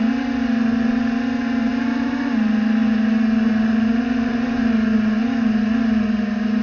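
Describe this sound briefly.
Racing quadcopter's electric motors and propellers whining steadily, the pitch rising and falling with throttle changes.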